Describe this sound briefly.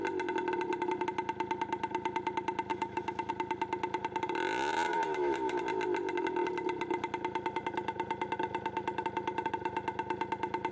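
Scooter engine idling through a Tecnigas aftermarket exhaust.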